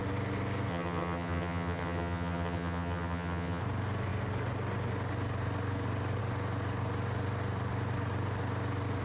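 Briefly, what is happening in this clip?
Briggs & Stratton 6.75 hp single-cylinder engine on a Craftsman push mower, running steadily on its newly replaced ignition coil.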